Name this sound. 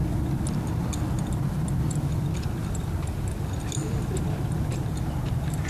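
horse tack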